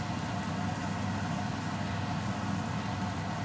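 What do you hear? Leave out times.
A steady mechanical hum with several held tones, unchanging throughout, with a few faint clicks.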